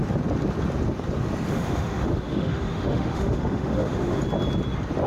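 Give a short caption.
Steady rumble of a vehicle driving along a city road, with wind buffeting the microphone.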